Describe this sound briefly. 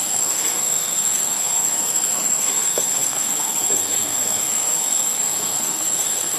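Insects chirring in a steady, high-pitched chorus.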